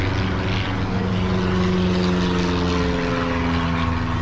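Propeller-driven light airplane flying overhead, a steady engine drone whose pitch slowly falls as it passes.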